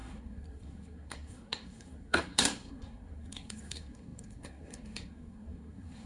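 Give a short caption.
Posca paint-marker nib scratching lightly on paper.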